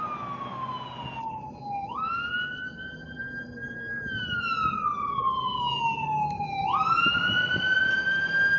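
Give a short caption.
Fire truck sirens wailing.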